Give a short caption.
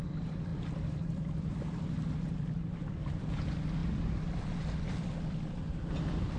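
Wind buffeting the microphone and choppy water splashing against a sailboat's hull.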